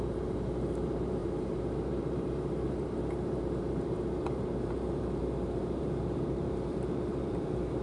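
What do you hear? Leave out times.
A steady, unchanging machine drone with a constant hum.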